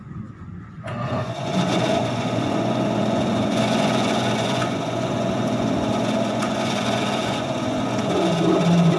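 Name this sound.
band saw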